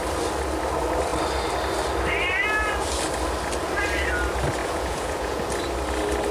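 Snowshoe Siamese cats mewing: three short, high mews about two seconds apart.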